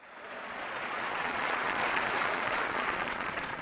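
Audience applauding, swelling up over the first second and then holding steady.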